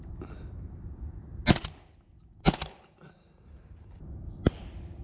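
Shotgun shots at doves overhead: two loud shots about a second apart, then a shorter, sharper crack about two seconds later. The doves fly on unhit.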